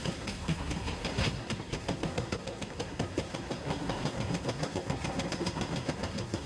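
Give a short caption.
Excavator diesel engine running under work at a sand-and-rock face, with loose stones clattering down the slope.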